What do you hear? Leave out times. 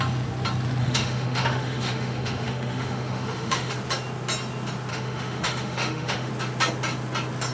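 Metal spatulas clacking and scraping on a flat-top griddle as fried rice is chopped and turned, in quick irregular taps, over a steady low hum.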